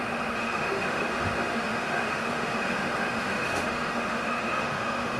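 Metal lathe running steadily, its motor and gearing giving a constant hum and whine while the spinning chuck turns a rifle barrel as the muzzle end is single-point threaded 1/2-28 for a muzzle brake.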